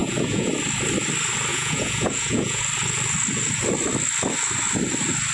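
Wind buffeting the microphone of a moving vehicle, mixed with engine and tyre noise on wet asphalt, with a steady high whine underneath.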